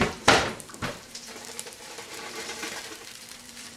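Electric oven door pulled open, with two sharp clunks in the first half-second. Then a faint steady sizzle from the just-baked meatballs in their hot pan.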